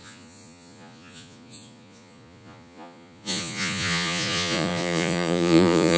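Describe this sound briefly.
Rice being washed in a steel bowl under a kitchen tap.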